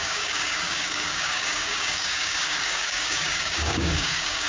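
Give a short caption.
Flour-coated chicken pieces deep-frying in hot oil in a wok.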